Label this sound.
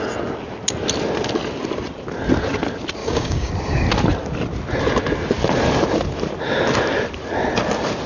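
footsteps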